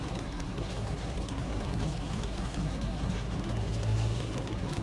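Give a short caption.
Steady hiss of rain and wet tyres heard inside a moving car's cabin, over a low, even drone of engine and road noise.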